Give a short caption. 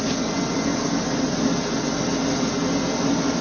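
Vorwerk VR100 robot vacuum cleaner starting a cleaning run.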